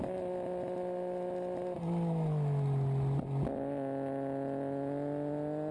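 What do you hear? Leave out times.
Sport motorcycle engine at racing speed, heard from on board the bike: its pitch climbs and falls again and again with throttle and gear changes, with brief breaks at the shifts.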